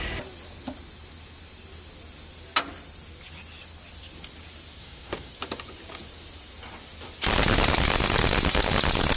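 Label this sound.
impact wrench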